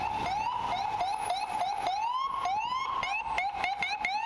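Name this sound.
ambulance siren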